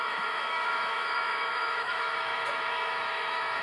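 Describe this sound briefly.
Sound decoder of an HO-scale Santa Fe F-unit diesel locomotive blowing its horn through the model's small speaker.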